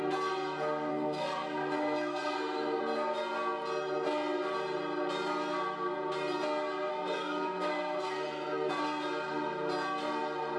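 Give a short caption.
Swinging church bells from the 1888 Rüetschi four-bell set tuned to E♭, G, B♭ and E♭, ringing together. The strokes overlap continuously into a steady peal.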